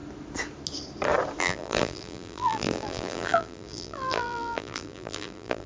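Paper signs held with masking tape being peeled off a wall: scattered rustles and a few sharp clicks, the loudest a little over half a second in and about one and a half seconds in. A short hummed voice sound comes about four seconds in.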